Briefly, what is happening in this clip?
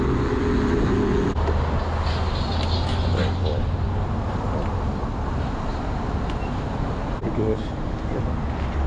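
Steady rush of wind over the camera microphone of a moving rider, with road traffic around.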